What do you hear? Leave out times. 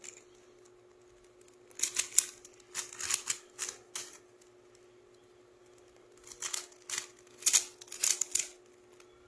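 Plastic mirror cube being turned by hand, its layers clicking and clacking in quick bursts of several turns at a time, with short pauses between the bursts.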